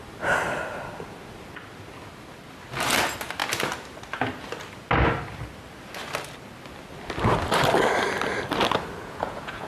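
Indoor handling noises: clusters of rustling and light knocks, with one sharp thump about four and a half seconds in.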